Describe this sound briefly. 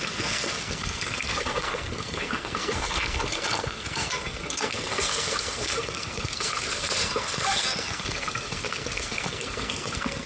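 Spring water trickling steadily, with scattered short rustles and crackles of footsteps in dry leaves.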